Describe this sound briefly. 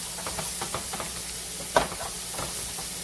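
Comb tooth mushroom pieces sizzling in butter in nonstick frying pans while spatulas stir them, with many short irregular taps and scrapes of the utensils against the pans.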